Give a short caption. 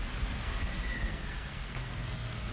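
Street traffic: vans and cars passing close by on a wet street.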